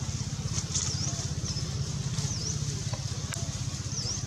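A small engine idling steadily with a fast low throb. A short high chirp that dips and rises repeats about every second and a half, and there is one sharp click near the end.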